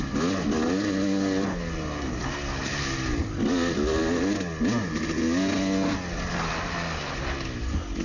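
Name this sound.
dirt bike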